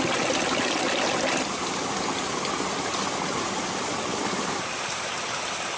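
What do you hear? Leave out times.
Spring water running and splashing over rocks in a small mountain stream, a steady rush that jumps louder and softer a few times as the shots change.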